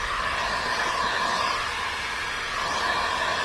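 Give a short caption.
Electric heat gun running steadily, its fan blowing hot air over tint film on a car taillight to heat it down.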